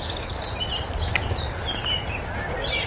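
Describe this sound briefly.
Several songbirds singing and calling throughout, a busy mix of quick chirps, trills and sliding notes, over a steady low rumble.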